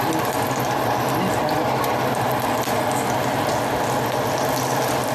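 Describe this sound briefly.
Butter melting and sizzling in hot olive oil in a cast iron skillet.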